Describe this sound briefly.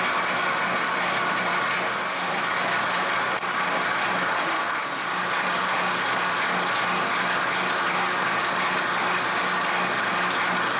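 Metal lathe running steadily, its gear train making a constant mechanical clatter over a low hum, as a cutoff tool turns a shoulder on a brass bar.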